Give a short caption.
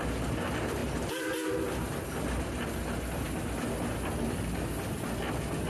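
Rumely 40-140 steam traction engine working under load while pulling a sled, heard from its cab.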